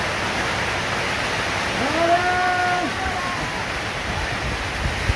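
Heavy rain falling steadily. About two seconds in, a brief held tone sounds over it for a little over a second.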